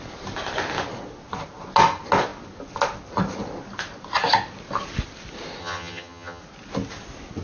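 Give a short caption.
Irregular clicks, knocks and scrapes of plastic and metal as a down-draught CPU cooler is set onto the motherboard and its spring clips are worked onto the socket's mounting brackets.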